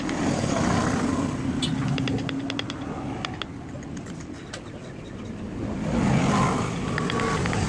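A low motor rumble swells and fades twice, the first swell with a steady hum. Scattered light ticks and scrapes come from a steel hand chisel cutting into a carved wooden flower panel.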